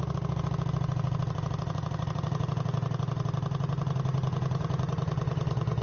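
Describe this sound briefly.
2009 Kawasaki Vulcan 900 Custom's V-twin engine idling through its stage 1 modified stock exhaust (cover off, end pipe cut off, holes drilled in the baffle caps), a steady rapid pulsing that reads about 92 dB on a sound meter.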